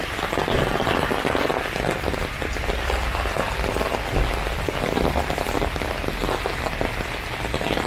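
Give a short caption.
Steady rain falling on an umbrella overhead, a dense run of close drop hits over the even hiss of rain on wet pavement.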